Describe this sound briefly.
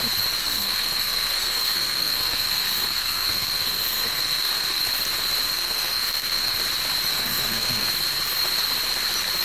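Night insect chorus: a steady, high-pitched buzzing over a soft hiss.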